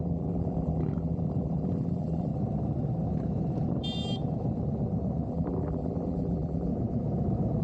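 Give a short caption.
Yamaha Bolt's air-cooled V-twin running at low road speed, heard as a steady low rumble through a helmet-mounted microphone.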